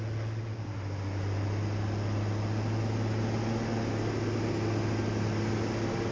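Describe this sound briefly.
Case Maxxum 125 tractor's diesel engine running steadily under load as it pulls a subsoiler through muddy ground. The steady drone swells and fades as the tractor passes, with a few brief dips.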